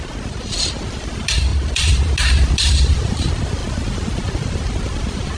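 A few sharp metal clicks, four of them close together about a second in, with a low rumble beneath: hands working the Honda CRF110's rear brake rod at the drum brake arm.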